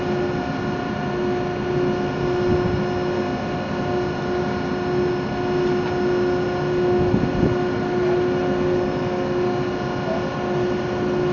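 Ship's machinery running with a steady hum of several held tones over a noise haze, with a couple of knocks a little past the middle.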